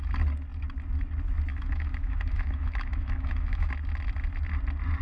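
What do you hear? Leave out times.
Mountain bike riding over a dirt trail, heard from a bike-mounted action camera: a steady, loud, dull rumble of wind and vibration on the microphone over the hiss of knobby tyres on dirt, with scattered small clicks and rattles from bumps.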